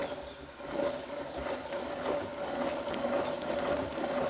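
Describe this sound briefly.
Hand-cranked meat grinder turning and forcing soft ice cream through its cutting plate.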